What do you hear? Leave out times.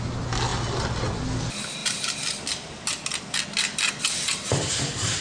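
A large knife working through a whole yellowfin tuna on a plastic cutting board: sharp knocks and scraping.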